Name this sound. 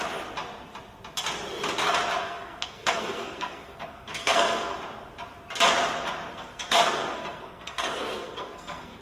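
foil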